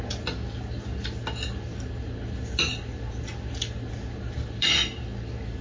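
A metal spoon and fork clinking against a ceramic plate while eating, with small clicks throughout and two sharper, ringing clinks about three and five seconds in, the second the loudest.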